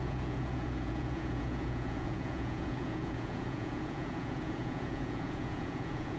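A motorhome on the move, heard from inside the cab: a steady mix of engine hum and road noise. The low engine hum fades about a second in, leaving an even road-and-cab rumble.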